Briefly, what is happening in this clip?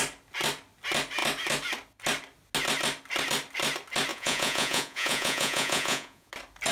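Battery-powered, fully automatic Desert Eagle-style Hydro-Blaster gel ball blaster firing.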